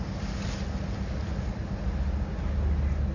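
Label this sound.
diesel engine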